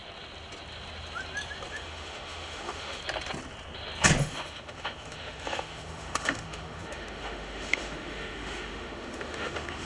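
A vehicle engine idling with a low, steady hum, under scattered clicks and knocks. One loud knock comes about halfway through.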